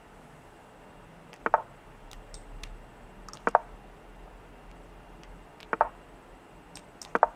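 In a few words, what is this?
click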